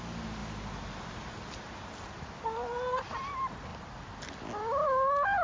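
Hen calling twice: a shorter drawn-out call about halfway through, then a louder one about five seconds in that rises in pitch and holds.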